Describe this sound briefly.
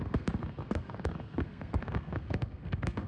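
Large fireworks display.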